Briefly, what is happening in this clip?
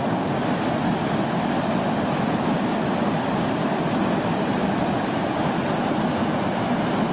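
Water of the Tanew river flowing steadily over its low rock-ledge cascades (the 'szumy'), an even rushing with no breaks.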